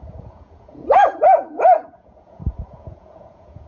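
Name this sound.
bark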